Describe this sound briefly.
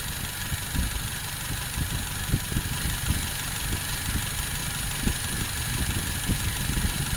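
Toyota 4K inline-four engine, fitted with a motorcycle carburetor, idling steadily at about 700 rpm with the carburetor freshly set and tuned.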